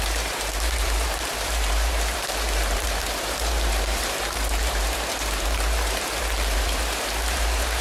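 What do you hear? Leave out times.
Background soundscape of a guided meditation.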